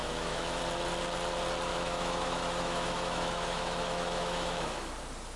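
Electric space heater's fan motor running with a steady hum and a rush of air. It comes up to speed at the start, then winds down and stops about four and a half seconds in.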